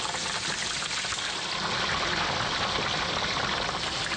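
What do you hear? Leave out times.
Stinky tofu deep-frying in a tray of hot oil: a dense, steady crackling sizzle that starts suddenly as the blocks go into the oil.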